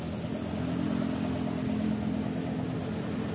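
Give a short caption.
Yamaha XMAX 250's single-cylinder four-stroke engine idling steadily through its hollowed-out stock muffler, fitted on a new stainless slip-on header pipe.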